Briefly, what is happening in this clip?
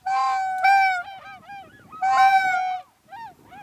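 A flock of wild geese honking in flight.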